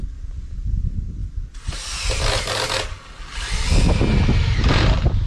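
Cordless drill driving screws into a timber frame, in three short runs, the first and longest about one and a half seconds in.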